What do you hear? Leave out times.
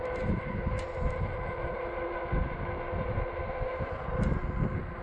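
E-bike riding at a steady speed on pavement: a steady whine from its electric motor and tyres, with wind buffeting the microphone.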